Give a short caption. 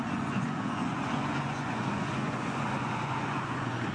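T-72 tank's V12 diesel engine running steadily as the tank drives and turns over dirt.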